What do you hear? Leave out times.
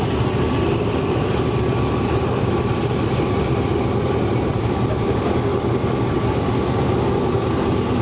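Drag-race street cars idling in the staging lanes, a steady low engine rumble with no revving.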